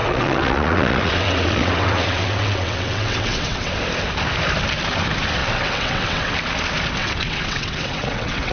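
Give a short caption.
Fiat Panda 4x4's engine pulling as the car drives over loose riverbed gravel, with the tyres crunching on the stones.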